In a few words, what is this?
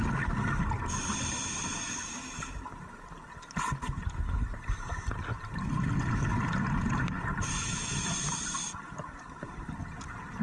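scuba regulator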